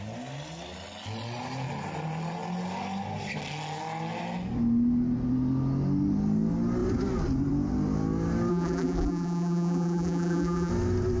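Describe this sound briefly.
Nissan 240SX's turbocharged 3.7-litre VQ V6 revving.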